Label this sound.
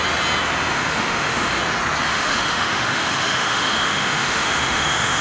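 ambient noise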